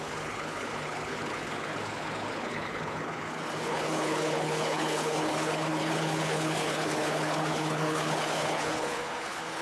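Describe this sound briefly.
Old Schlüter tractor diesel engines running under load as they drive forage harvesters chopping maize.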